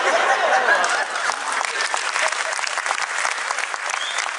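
Theatre audience applauding, a dense patter of many hands clapping, with some voices mixed in near the start.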